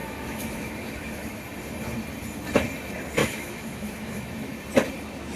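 Passenger train coaches rolling past at moderate speed with a steady rumble. Their wheels knock over a rail joint in clacking pairs, one pair about halfway through and another near the end.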